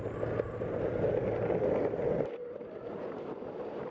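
Skateboard wheels rolling along at speed, a steady loud rumble and hum, with wind on the microphone; the low rumble drops away suddenly about two and a half seconds in.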